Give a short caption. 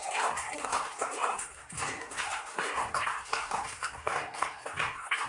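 Children playing actively: voices mixed with many quick slaps and claps, from bare feet landing and running on a stone floor and from hands clapping.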